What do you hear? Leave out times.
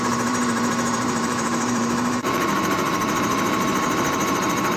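Milling machine spindle running steadily, its cutter facing the flange of a cast iron turbo turbine housing flat.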